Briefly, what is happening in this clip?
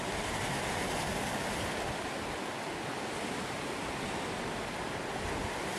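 Sea surf washing onto a small sandy and rocky beach, mixed with wind on the microphone: a steady rushing hiss that slowly swells and eases.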